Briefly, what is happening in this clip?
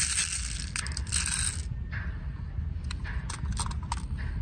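Eagle Star Colt .45 Commander-style airsoft BB pistol being shot again and again.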